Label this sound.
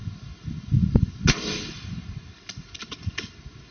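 air rifle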